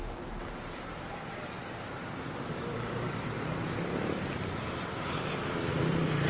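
Street traffic noise, with a motor vehicle passing close and growing louder toward the end before easing off.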